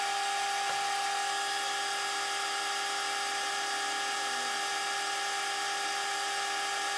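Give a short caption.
Metal lathe running steadily while turning a metal workpiece, with a constant high whine from its drive over the hiss of the cut.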